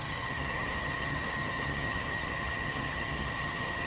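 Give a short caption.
Small electric water pump running steadily: a constant motor whir with a steady high-pitched whine.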